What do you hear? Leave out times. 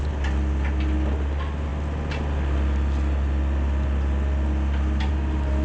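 Mini excavator's diesel engine running steadily under load, with a hydraulic whine that comes and goes as the boom and bucket work. Scattered cracks and snaps of brush and roots break as the bucket tears out saplings.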